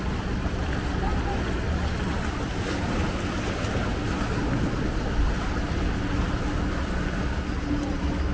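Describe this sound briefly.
Steady outdoor lakeside ambience: a low rumble with a faint engine-like hum through the first two-thirds, and a few light knocks.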